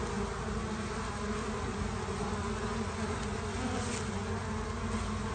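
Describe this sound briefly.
A honeybee swarm buzzing as a steady, low hum.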